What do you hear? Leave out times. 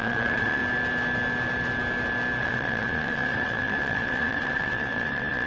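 Electric pusher motor and propeller of an HK Sky Eye RC plane in steady cruise flight, picked up by its onboard camera.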